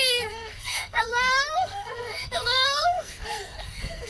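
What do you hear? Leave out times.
A young girl wailing and sobbing in distress, her high, wavering cries coming in several bursts, mixed with desperate calls for help.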